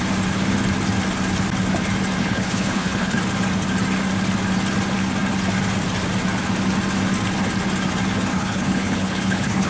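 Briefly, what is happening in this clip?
Boat engine running steadily, an even drone with a constant hum that holds one pitch.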